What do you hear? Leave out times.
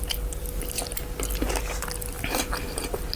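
Close-miked eating sounds: a person chewing mouthfuls of mansaf, rice with jameed yogurt sauce eaten by hand, with many scattered sharp clicks and smacks.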